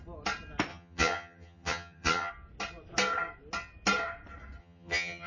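Hammer blows on steel during truck chassis frame work: an uneven run of sharp metallic clangs, about two or three a second, each ringing briefly.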